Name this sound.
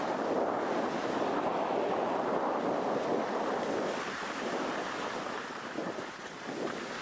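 skis on snow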